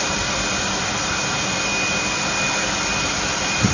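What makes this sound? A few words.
machine noise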